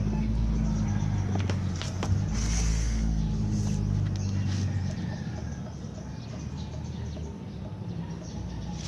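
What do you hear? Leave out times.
A few light knocks and rustles from an oil filter and cardboard being handled on a table, over a steady low hum.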